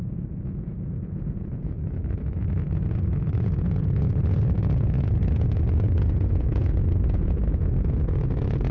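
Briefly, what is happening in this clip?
SpaceX Falcon Heavy rocket's 27 Merlin engines at liftoff, heard from about three miles away.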